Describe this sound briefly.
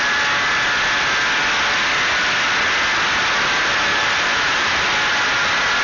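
Electric motor and propeller of a Caipirinha 2 fixed-wing FPV drone in flight, heard through its onboard camera: a steady whine over loud rushing air.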